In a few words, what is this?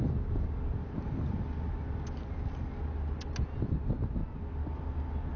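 machinery hum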